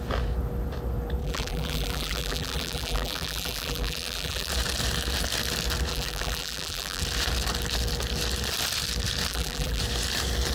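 A thin clear plastic bread bag being handled and crinkled, starting about one and a half seconds in, a dense run of crackles that is loudest twice in the second half.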